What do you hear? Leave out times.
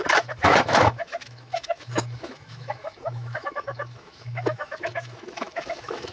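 Boxes, metal pans and plastic tubs being lifted and set down, giving irregular knocks and clatters.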